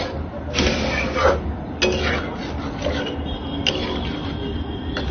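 Metal spatula stirring a thick mustard gravy in a metal kadai, scraping through the wet gravy with several sharp clinks of metal against the pan.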